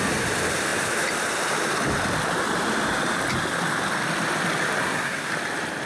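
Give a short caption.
Motorboat engine running steadily at one even pitch.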